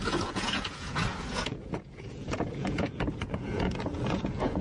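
Handling noise: irregular clicks, taps and scrapes as the camera and the cardboard pizza tray are moved about, over a low steady rumble.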